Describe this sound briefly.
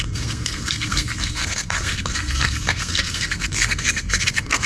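Small plastic spoon stirring and scraping a thick candy paste of powder and water in a thin plastic tray: a quick, busy run of scratchy scrapes and small clicks.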